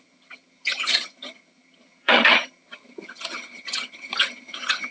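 Brief splash of brindleberry (kudampuli) soaking water poured from a glass bowl onto masala-coated fish in a pan. There is a short knock about two and a half seconds in, then faint wet squishing as a bare hand rubs the masala into the fish pieces.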